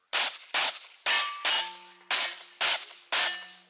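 Rapid string of eight handgun shots at steel targets, about two a second, each hit followed by the ringing of the steel plate. The last plate is left ringing after the final shot.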